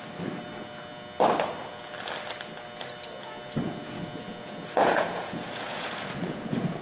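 Two sharp bangs of fireworks, about three and a half seconds apart, each followed by a short echoing tail.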